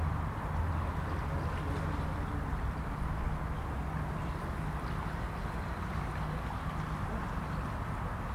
Pont routier de Cressin-Rochefort, Cressin-Rochefort, France - Sous le pont.
Via Rhôna sous le pont de Cressin_Rochefort . insectes, cyclistes passant sur les barrières canadiennes, passage d'un hors-bord .